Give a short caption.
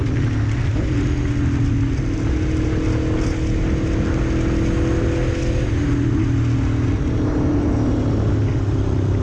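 Aprilia Tuono V4 1100's V4 engine running at low road speed in slow traffic. The note stays mostly steady, with small rises and dips in pitch as the throttle opens and closes.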